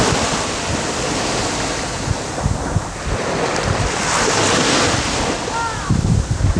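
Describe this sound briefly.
Small waves breaking and washing up a sandy beach.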